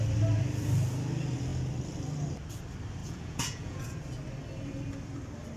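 Steady low outdoor rumble, louder in the first two seconds, with two sharp clicks, one past the middle and one near the end.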